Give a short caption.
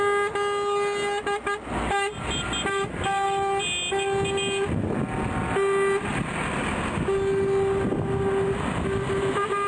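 Truck air horns sounding almost without pause on one steady pitch, broken briefly a few times, as a convoy of trucks drives past.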